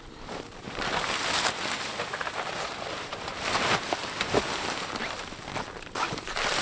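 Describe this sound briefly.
Fabric of a summer gazebo screen tent rustling and flapping as it is unfolded and pulled up into shape, in uneven stretches with short pauses.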